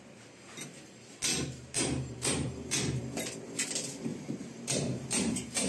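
Hammer striking a chisel to chip cement plaster from a concrete wall, about two sharp blows a second, starting about a second in.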